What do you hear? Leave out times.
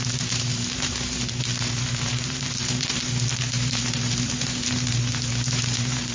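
Vinyl record surface noise from a stylus riding the groove of a dusty record: irregular crackles and pops over a soft hiss, with a steady low hum underneath.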